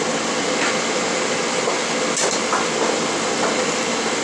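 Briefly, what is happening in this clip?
A steady fan-like drone in the smithy, under a handful of scattered sharp clinks and knocks of steel on the anvil as the hot bar and tools are handled.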